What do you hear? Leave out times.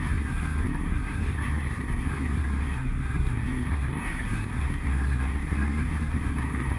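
Snowmobile engine running steadily under way, its pitch shifting up and down with the throttle.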